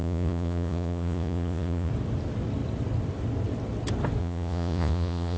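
Steady low rumble of a car driving: engine and road noise, with a few short clicks about three and a half and four and a half seconds in.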